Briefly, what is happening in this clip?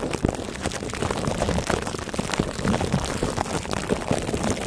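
Plastic wrap stretched over a microphone being rubbed and squeezed by fingers close to the mic: a loud, dense crinkling crackle.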